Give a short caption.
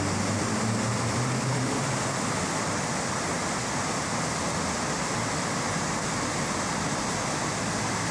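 Steady, loud rush of a river in flood pouring through whitewater rapids.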